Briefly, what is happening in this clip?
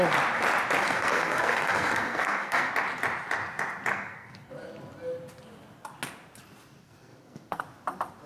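Table tennis rallies: the ball clicks sharply off bats and table in quick strokes.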